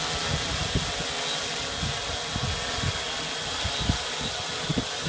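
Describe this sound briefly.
Hexacopter's six electric motors and propellers whirring in a steady hover, a whine of several steady pitches, with low rumbling gusts now and then.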